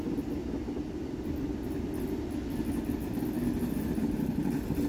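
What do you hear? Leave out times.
Thalys high-speed trainset rolling past along the platform, with a steady low rumble.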